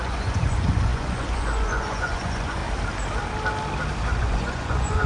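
Birds calling at a pond in many short chirps and calls, over a low steady rumble.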